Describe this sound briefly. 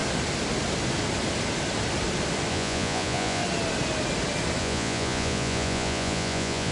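Steady rush of a small waterfall pouring through a stone weir into a plunge pool.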